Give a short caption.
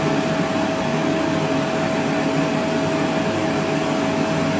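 Vacuum cleaner running steadily, its bare metal wand sucking at chunks of raw meat, one of which plugs the wand's open end.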